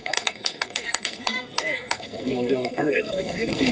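One person clapping quickly, about seven claps a second, stopping about two seconds in; faint voices follow.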